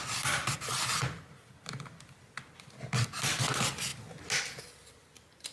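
Plastic pry tool scraping and clicking along the seam of a ThinkPad T480's plastic bottom cover as it is levered apart, in several short bursts.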